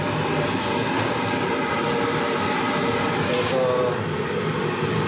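Steady, loud mechanical whir of kitchen fans, with one sharp click about three and a half seconds in and a brief man's voice just after.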